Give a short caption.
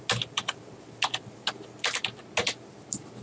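Computer keyboard keystrokes as a password is typed.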